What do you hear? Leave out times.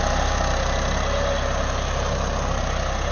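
Tractor engine running steadily while pulling a three-bottom reversible mouldboard plough through a field.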